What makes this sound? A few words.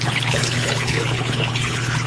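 faucet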